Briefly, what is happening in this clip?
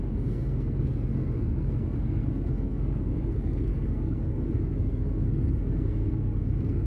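Steady low rumble of a truck's engine and tyres, heard from inside the cab while cruising along a highway.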